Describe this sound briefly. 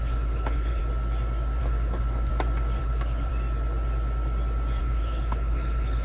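A steady low hum with a constant thin high tone runs throughout. Over it come faint scattered clicks and scrapes of a knife blade scraping the spines off a nopal cactus pad.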